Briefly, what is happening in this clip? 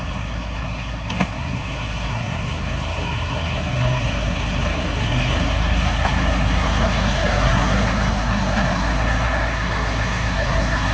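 An engine running steadily, its pitch wavering slowly up and down.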